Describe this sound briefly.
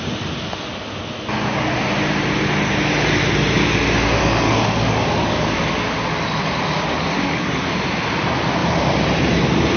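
Road traffic passing close by on asphalt: engines and tyre noise from a minibus, cars and motorcycles, swelling as each goes past.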